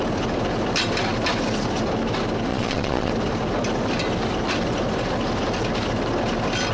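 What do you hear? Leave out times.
Forest-railway locomotive No. 132's engine running steadily, heard close up from on top of its bonnet, with a few sharp clicks and knocks scattered through.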